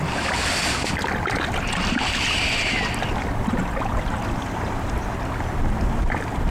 Kissamos, Crete, breathing sea
effect of breathing sea. small microphones placed among the stones